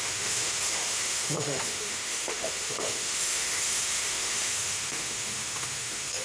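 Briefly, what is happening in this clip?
Sliced beef sizzling in hot oil in a steel wok, with a steady hiss. A metal spatula scrapes and clinks against the wok now and then as the meat is stirred.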